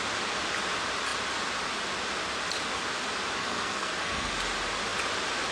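Steady, even hiss of background noise, with a few faint small clicks about two and a half seconds in and near the end.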